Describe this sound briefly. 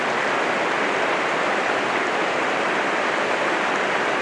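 Small, cold mountain stream running over rocks: a steady, even rush of water with no change in level.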